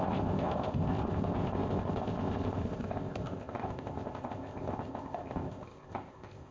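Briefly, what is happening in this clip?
Salad-making sounds at a kitchen counter.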